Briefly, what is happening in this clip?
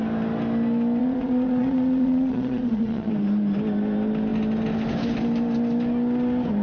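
Ford Fiesta R2 rally car's 1.6-litre four-cylinder engine heard from inside the cabin, running hard at high revs.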